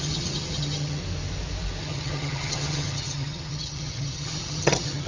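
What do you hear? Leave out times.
A steady low rumble that slowly fades.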